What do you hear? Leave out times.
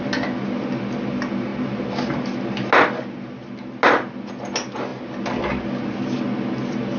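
Metal tools and a machined steel part clinking and knocking against a steel drill-press vise and the bench: a few scattered sharp clinks.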